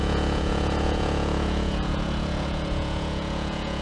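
Dirty Hand Tools 800-watt inverter generator's 40 cc four-stroke engine running at a steady speed.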